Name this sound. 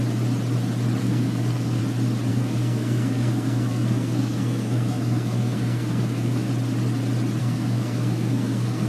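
hum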